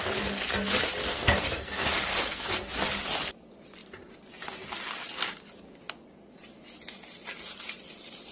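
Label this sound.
paper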